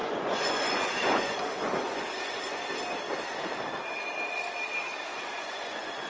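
Steel train wheels squealing on the rails as two CN Geep diesels move slowly with a string of covered hopper cars. A thin, high, wavering squeal comes and goes, strongest for about a second some three and a half seconds in.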